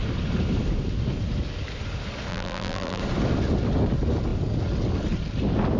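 Wind buffeting the microphone: a loud, steady low rumble, with a few short knocks near the end.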